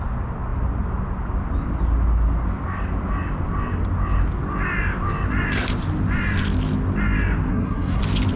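A crow cawing over and over, starting about two and a half seconds in, about two harsh caws a second, over a steady low rumble.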